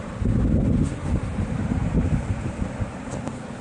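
Low rumbling noise on the phone's microphone, strongest from about half a second to a second in, then weaker and uneven.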